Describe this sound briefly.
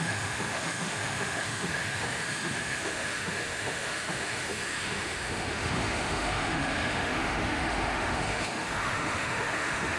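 Automatic flip-top cap assembling machine running at high speed.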